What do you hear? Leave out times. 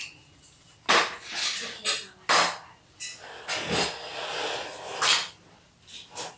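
Spoons and tableware knocking and clinking against plates and dishes, a handful of sharp separate strikes, one ringing briefly, with some rustling between them.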